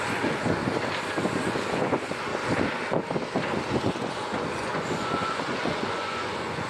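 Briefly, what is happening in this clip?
Heavy earthmoving machinery running with a dense clatter of knocks.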